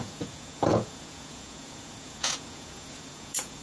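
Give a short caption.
Scattered sharp clicks and knocks of metal tools handled on a wooden desktop: long-nose pliers and a thin steel rod set down and touched against a small magnet.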